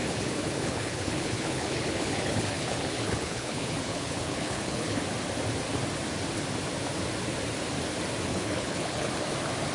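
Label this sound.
waterfall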